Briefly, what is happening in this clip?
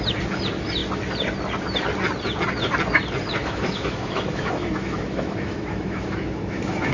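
Farmyard ducks and chickens calling.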